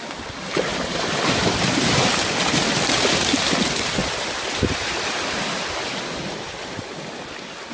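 Dogs splashing as they run through shallow surf, mixed with waves and wind on the microphone; the rush of water and wind swells in the middle, then fades.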